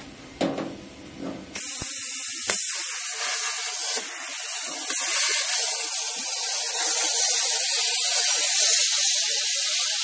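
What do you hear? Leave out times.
Hand-held plasma cutter slicing through a sheet-steel door skin, a steady hiss of the arc and air.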